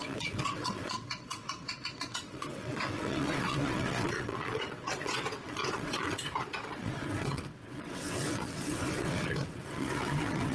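A spoon scrapes and taps minced garlic and chili peppers out of a plastic container into a frying pan of hot oil, a quick run of clicks over the first couple of seconds. Scattered clatter and rubbing of utensils follow.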